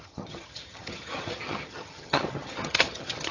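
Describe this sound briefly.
Rustling and scattered sharp clicks as a string of Christmas lights is wound around an artificial tree.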